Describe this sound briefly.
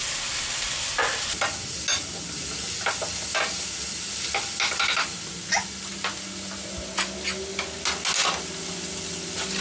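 Chopped onions sizzling in oil in a stainless steel frying pan, with a wooden spatula stirring and scraping them in scattered clicks.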